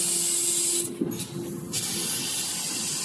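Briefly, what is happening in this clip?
Fiber laser cutting machine cutting 3 mm mild steel sheet.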